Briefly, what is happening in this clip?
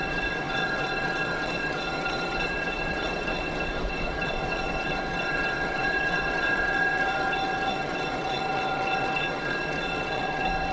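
Drone propellers humming steadily in flight, a constant whine made of several fixed high tones over a hiss.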